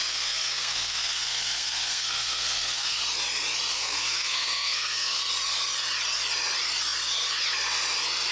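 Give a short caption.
Air Shine Pro compressed-air wash wand blasting a steady hissing spray of soapy water onto a mini bike's engine and chain.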